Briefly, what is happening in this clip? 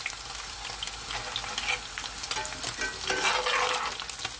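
Fish frying in hot oil in a black skillet, sizzling steadily.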